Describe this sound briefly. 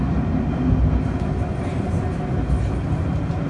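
Tram running along its track, heard from inside the car: a steady low rumble.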